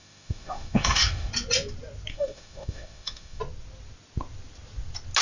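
Hands handling laptop parts on a workbench: scattered clicks, taps and knocks of plastic casing being moved, with one sharp, loud click near the end.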